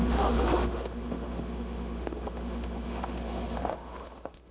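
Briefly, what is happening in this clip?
Rustling and clicking handling noises over a steady low hum from a live open microphone.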